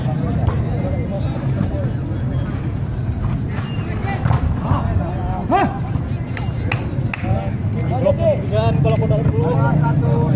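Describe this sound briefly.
Volleyball being played.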